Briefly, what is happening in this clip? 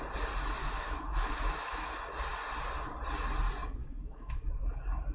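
Hissing from a soldering-iron tip wiped across flux-covered BGA pads on an iPhone logic board, the flux boiling off as the pads are cleaned.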